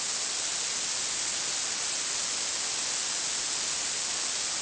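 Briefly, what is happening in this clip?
Ultrasonic cleaning tank running: a steady, even hiss from the cavitating bath, strongest high up.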